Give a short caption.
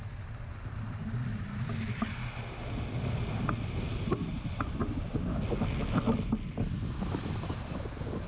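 Airflow buffeting the microphone of a pole-held camera on a tandem paraglider in flight: a loud rushing wind noise that rises and falls, with a few light knocks.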